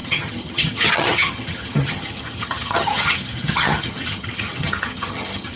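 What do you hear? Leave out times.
Water sloshing and splashing in a shallow bathtub as a small dog is washed by hand, in irregular splashes.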